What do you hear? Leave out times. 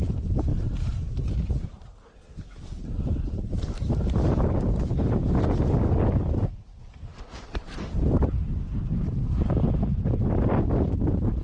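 Heavy, irregular rumbling on the body-worn camera's microphone, coming and going in long gusts, typical of wind buffeting and movement as the wearer walks over grassland.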